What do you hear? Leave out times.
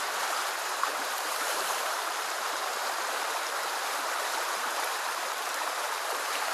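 Shallow forest river rushing over a stony riffle.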